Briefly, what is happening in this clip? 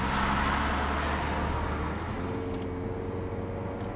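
Engine hum and tyre and road noise of a car driving onto a highway, heard from inside the cabin through a dashcam microphone.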